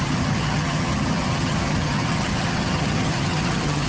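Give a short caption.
Gleaner combine running steadily in the field while harvesting corn, its engine and machinery making a continuous loud drone.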